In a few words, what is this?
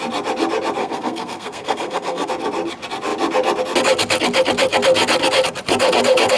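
hand saw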